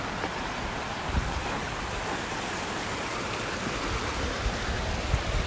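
Steady rushing of water spilling over stepped concrete check dams, with a few low thumps of wind buffeting the microphone, the strongest near the end.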